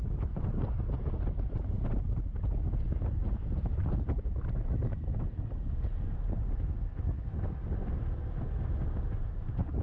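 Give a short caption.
Wind buffeting the microphone of a camera on a Honda Gold Wing touring motorcycle riding at road speed: a steady, loud rush with heavy low rumble. No engine note stands out.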